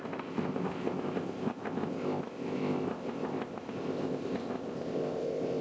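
Wind rushing over the microphone of a moving scooter, with the low steady hum of the Honda ADV 160's single-cylinder engine underneath, at a moderate cruising speed of around 40 km/h.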